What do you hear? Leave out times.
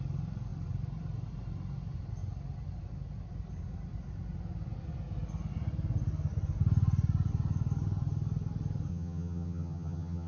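Engines of road vehicles passing by over a steady low rumble.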